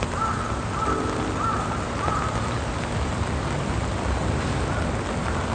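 Steady hiss of falling rain, with a few short high chirps in the first couple of seconds.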